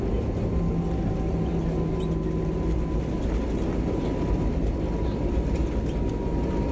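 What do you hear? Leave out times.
Cabin noise of an Airbus A320-200 on its landing roll: a steady, loud roar of engines, airflow and wheels on the runway, with faint engine tones slowly falling in pitch as the jet slows.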